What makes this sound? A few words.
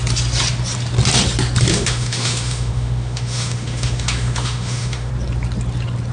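dog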